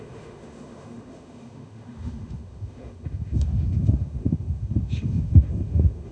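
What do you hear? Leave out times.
Radio-controlled model F7F Tigercat flying past overhead.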